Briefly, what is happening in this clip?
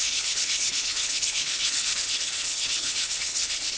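Green abrasive scouring pad scrubbed rapidly back and forth along an etched Damascus and wootz steel knife blade.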